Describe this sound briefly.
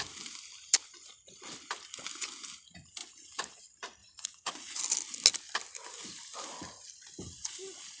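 Dry sugarcane stalks and leaf trash crackling and rustling as bundles of cut cane are gathered and carried.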